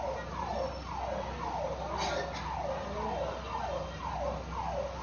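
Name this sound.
siren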